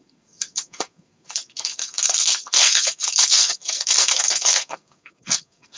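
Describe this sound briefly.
A foil trading-card pack being torn open by hand.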